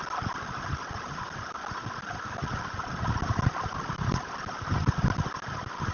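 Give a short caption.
Chalk drawing on a chalkboard.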